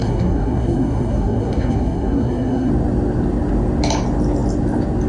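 Soft squishing and small clicks from a plastic marinade injector being pushed into raw turkey and refilled with Cajun butter from a bowl, with a slightly sharper click about three and a half seconds in. A steady low hum runs underneath.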